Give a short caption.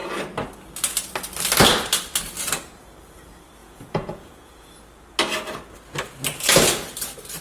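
Flat metal pry bar scraping and tapping at the edge of an old countertop against the tiled backsplash.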